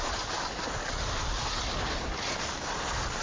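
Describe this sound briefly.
Wind rushing over an action camera's microphone while skiing, a steady low rumble, with skis scraping over soft snow through a run of turns.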